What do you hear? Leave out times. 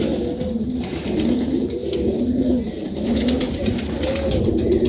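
Domestic pigeons cooing, several low coos that rise and fall and overlap one another.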